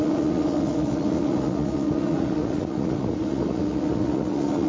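Electric suburban local train running, a loud steady rumble of wheels and car body, with a single steady hum held through it.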